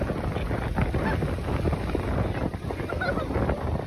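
Wind buffeting the microphone on a moving scooter, a loud, steady rush, with faint laughter breaking through now and then.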